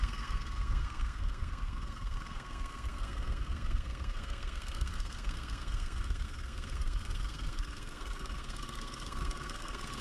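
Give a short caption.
Single-cylinder diesel engine of a two-wheel walking tractor running steadily while it pulls a trailer loaded with rice sacks across a harvested paddy.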